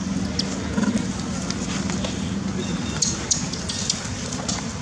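A few sharp clicks and cracks, the loudest three coming between about three and four seconds in, over a steady low hum that fades out about three seconds in.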